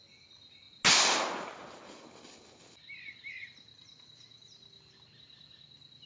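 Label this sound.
gunshot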